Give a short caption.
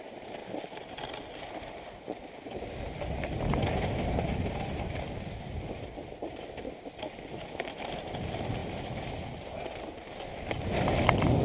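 Skis sliding and scraping over groomed snow.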